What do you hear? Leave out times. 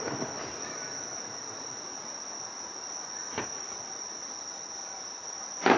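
Aerial fireworks shells bursting at a distance: about seven sharp bangs.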